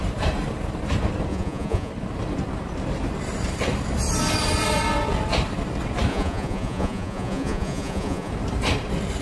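Passenger coaches of a departing express train rolling past: a steady rumble with wheels clacking over the rail joints, and a metallic wheel squeal lasting about two seconds near the middle.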